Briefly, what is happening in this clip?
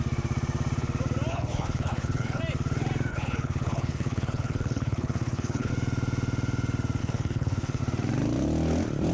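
Trials motorcycle engine running at low revs through a slow section, with short bursts of throttle as the bike climbs over rocks and roots, heard close up on a helmet-mounted microphone.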